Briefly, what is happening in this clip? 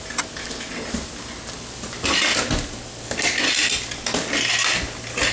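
Small plastic toy car clattering and rattling on a hard vinyl floor in irregular bursts of quick clicks as a crawling baby pushes it along and knocks it down.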